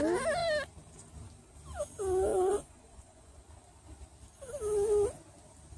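Young Don Sphynx kittens mewing: three short, high cries a couple of seconds apart, the first rising in pitch.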